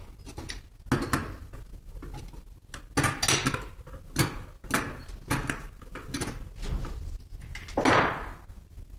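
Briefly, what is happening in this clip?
Metal hand tools and steel bolts clinking on a Hondamatic transmission case as the cover bolts are loosened with an L-shaped socket wrench and lifted out by hand: irregular sharp clinks and ticks, with a few longer scrapes.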